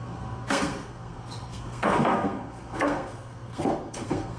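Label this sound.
knocking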